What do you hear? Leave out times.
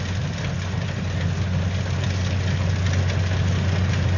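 Kubota DC-70 Plus rice combine harvester running steadily as it cuts and threshes, a diesel engine hum with machinery noise.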